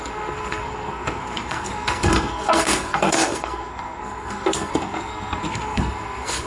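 Several scattered knocks and bumps, the loudest a cluster about two and a half seconds in, over a faint steady electrical hum.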